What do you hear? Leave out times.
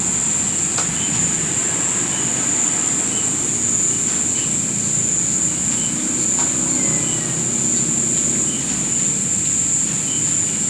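Night insect chorus: a steady high-pitched trill runs throughout.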